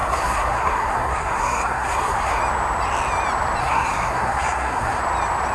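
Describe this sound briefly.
Birds chirping and twittering in short, wavering calls.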